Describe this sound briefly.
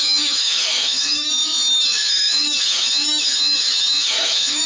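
Milwaukee M12 2522-20 3-inch cordless cutoff saw with a half-worn carborundum abrasive wheel cutting through steel threaded rod.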